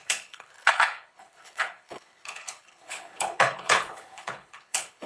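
Empty .50 AE brass cases clinking as they are run through a single-stage reloading press's expander die and set back into a plastic loading block: about a dozen separate sharp clicks and clacks, irregularly spaced.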